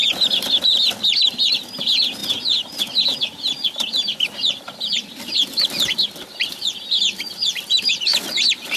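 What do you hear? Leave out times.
A brood of baby silkie chicks peeping without pause, many short high-pitched cheeps overlapping one another.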